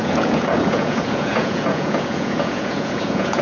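A few faint, irregular small clicks and ticks close to the microphone, spaced unevenly over the few seconds.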